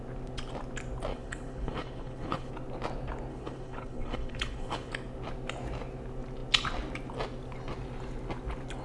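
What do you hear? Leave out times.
Close-miked chewing of instant noodles: a continuous run of small mouth clicks and smacks over a steady low hum.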